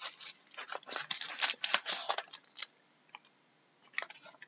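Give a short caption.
Trading-card pack wrappers being torn open and crinkled by hand, in bursts of crackling rustle.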